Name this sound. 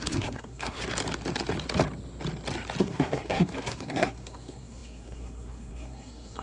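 plastic packaging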